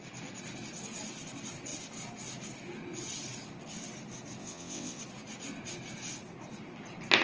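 Gloved fingers rubbing and blending dry pastel on a sheet of paper: many quick, scratchy strokes. One short, louder sound comes near the end.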